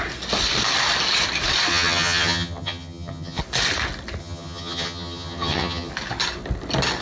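Plastic bag and cardboard packaging rustling and crinkling, loudest about one and a half to two and a half seconds in, then small plastic building bricks clicking and clattering onto a plastic tray, with one sharp click about three and a half seconds in.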